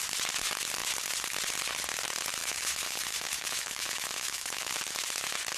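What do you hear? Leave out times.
Lone Star Crackling Vulkan firework fountain burning.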